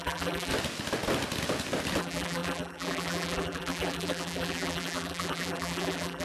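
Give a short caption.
Beehive fireworks barrage: massed bottle rockets firing at once make a dense, continuous hissing rush.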